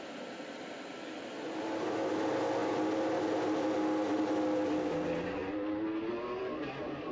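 Mercedes-AMG F1 W11's turbocharged 1.6-litre V6 hybrid power unit running, its steady note coming in about one and a half seconds in. The pitch dips around five and a half seconds in, and a deeper note joins near the end as the car pulls away down the pit lane.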